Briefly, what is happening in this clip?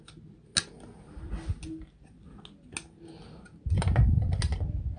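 Hard plastic parts of a chopper's blade and emulsifier head clicking and knocking as they are handled and fitted together.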